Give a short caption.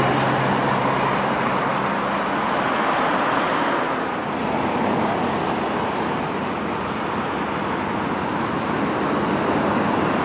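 A train running past on the line: continuous wheel-on-rail rumble with some clickety-clack.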